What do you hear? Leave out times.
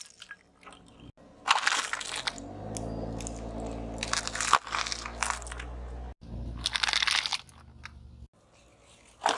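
A car tyre crushing small objects, among them plastic snack pots, in several separate bursts of crunching and cracking.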